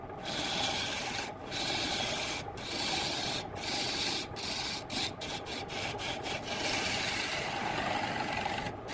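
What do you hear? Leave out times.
A hand-held turning tool cutting into a wooden vase blank spinning on a wood lathe: a continuous scraping hiss as shavings are peeled off, broken by many brief gaps where the tool lifts off the wood.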